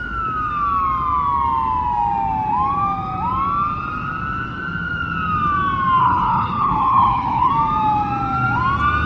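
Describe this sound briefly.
Fire engine sirens wailing as the truck approaches and passes.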